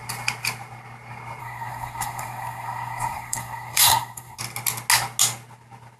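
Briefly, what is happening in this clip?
Metal front cover of a Canon PowerShot A70 being slid and pressed onto the camera body: faint handling rustles.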